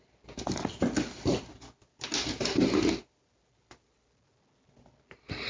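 Two cats scuffling in rough play, their paws and claws scrabbling and skittering on a rug and hardwood floor in two bursts of a second or so each. A shorter sliding rush follows near the end as a small stuffed toy skids across the wood floor.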